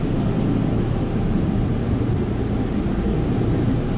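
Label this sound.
ambient noise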